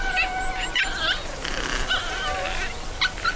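Raccoon dog pups giving short, high whining calls, about seven scattered over a few seconds, over a faint steady drone.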